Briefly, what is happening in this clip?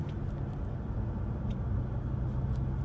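Car engine running steadily, heard from inside the cabin as a low, even hum.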